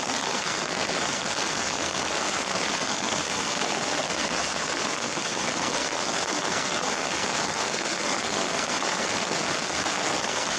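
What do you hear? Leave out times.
Steady rain falling and splashing on wet, puddled ground.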